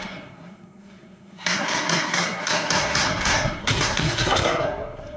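Airsoft guns firing in a fast series of sharp cracks, about five a second and quicker near the end of the run, reverberating in a vaulted brick room. One single crack comes just before the run.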